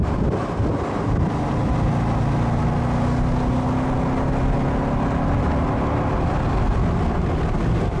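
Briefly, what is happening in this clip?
Road, engine and wind noise heard inside a car moving at speed.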